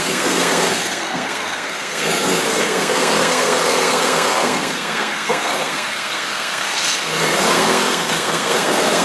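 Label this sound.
power tool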